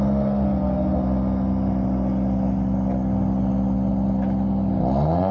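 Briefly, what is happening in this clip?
Porsche 997 race car's flat-six engine idling steadily, with throttle blips.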